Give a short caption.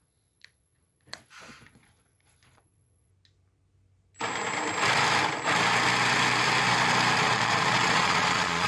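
Cordless drill spinning a LEGO Technic model of a Toyota 4A-GE engine through its gears, the drill's motor whine mixed with the clatter of the plastic pistons and timing chain.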